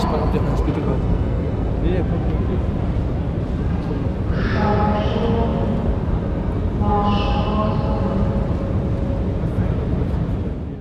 Waiting for a train back to Frankfurt Oder.